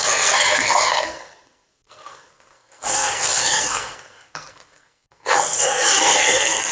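Rice vermicelli being stir-fried in a non-stick wok: a spatula and wooden spoon toss and scrape the noodles against the pan, with sizzling, in three bursts of a second or two each, the last one near the end.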